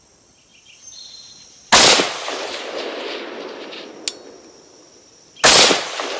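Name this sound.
rifle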